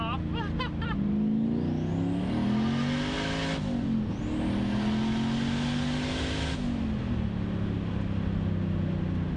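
Turbocharged LS V8 pulling hard through a gear change, heard from inside the car. The engine note climbs for about two seconds and drops at a shift about three and a half seconds in. It climbs again and eases off about six and a half seconds in, with a faint turbo whistle rising at the start of each pull.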